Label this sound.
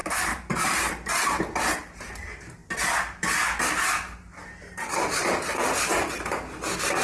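scrub brush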